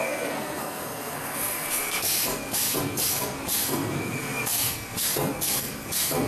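HEPA glass-fibre pleating machine running with a steady mechanical hum. From about one and a half seconds in come eight short, sharp hisses of air, in two runs of four about half a second apart, typical of its pneumatic actuators exhausting.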